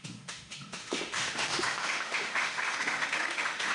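Audience applause: a few scattered claps at first, then dense, steady clapping from about a second in.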